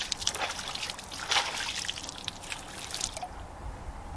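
A hand splashing and flicking lake water over rocks: a run of small splashes and drips that stops about three and a half seconds in, leaving only a low rumble.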